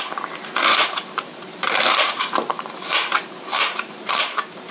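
Kitchen knife chopping an onion on a cutting board: a series of short, sharp chops, about eight, unevenly spaced.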